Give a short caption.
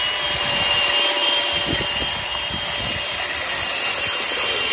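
Power drive of a sectional drain-cleaning machine running, spinning 16-foot eel cable down a sewer cleanout: a steady motor whine over a rushing hiss.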